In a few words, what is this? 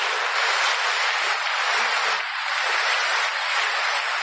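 audience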